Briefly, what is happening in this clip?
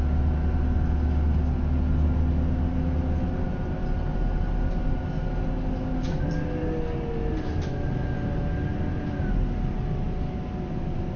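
Scania Citywide LFA articulated bus, compressed-natural-gas engine and driveline, heard from inside the cabin as it drives.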